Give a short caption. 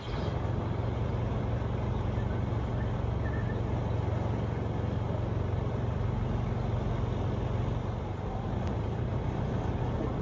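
Heavy farm machinery engine running steadily at raised revs.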